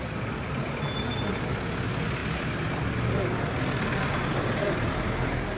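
Steady rumble of a nearby motor vehicle running, swelling slightly around the middle, with indistinct voices underneath.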